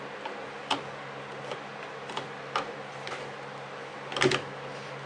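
Screwdriver and screws clicking and tapping against a Husqvarna chainsaw's carburetor mounting as the carburetor screws are driven in: scattered light clicks, with a quick run of louder ones about four and a half seconds in.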